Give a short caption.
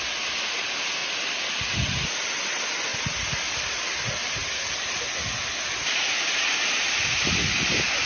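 Steady rushing hiss of a tall, narrow waterfall plunging into a rock pool.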